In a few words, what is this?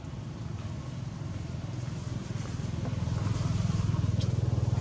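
engine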